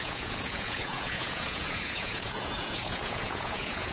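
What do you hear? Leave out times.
Dremel rotary tool running at a steady speed, sanding the edge of a plywood seat: an even hiss of abrasion with a thin, high motor whine over it.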